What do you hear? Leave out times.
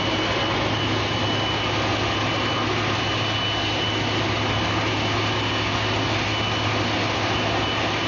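Jet airliner engines running at low taxi power: a steady rumble and hiss with a constant high-pitched whine, unchanging throughout.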